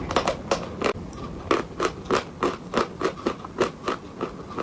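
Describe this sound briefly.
Close-up chewing of a mouthful of Oktavia chalk.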